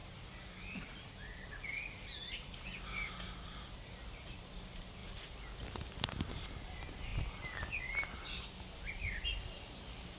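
Small birds singing in short chirping phrases, in two spells, over a steady low rumble of wind on the microphone. A few sharp clicks a little past halfway.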